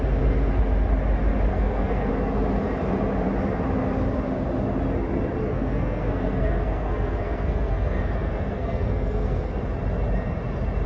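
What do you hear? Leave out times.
Loaded freight train passing.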